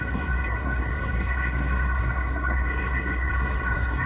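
Steady high-pitched whine of several held tones over a continuous low street rumble.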